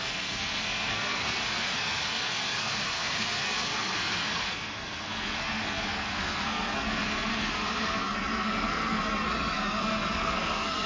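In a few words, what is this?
steam locomotive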